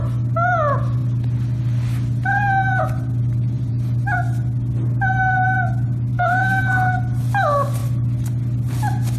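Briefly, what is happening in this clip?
Four-week-old Alaskan Malamute puppy howling in a series of short, wavering calls that bend up and down in pitch.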